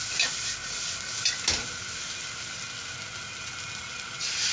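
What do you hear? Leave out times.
Green beans sizzling in a hot wok as a metal turner stirs them, scraping and clinking against the pan many times.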